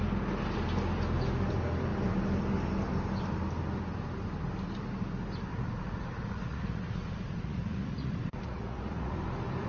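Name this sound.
spray can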